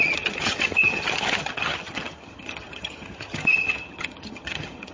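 Downhill mountain bikes rattling over rocks and roots, tyres and chain clattering, with three short high squeals from the hydraulic disc brakes as riders brake into the section.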